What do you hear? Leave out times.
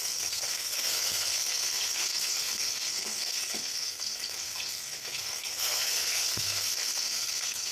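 Curry leaves and chopped onion frying in a stainless steel kadai.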